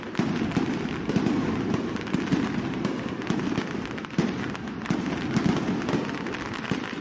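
Aerial fireworks bursting in quick succession: a continuous run of bangs and crackling, with a few louder bangs standing out.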